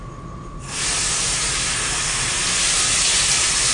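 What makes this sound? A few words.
tap water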